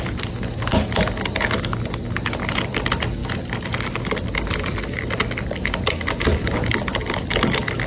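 Plastic pieces of a Tornado V3 magnetic speedcube clicking and clacking irregularly as they are worked back into the disassembled cube by hand. A few sharper snaps stand out, the loudest near the start and about half a second in.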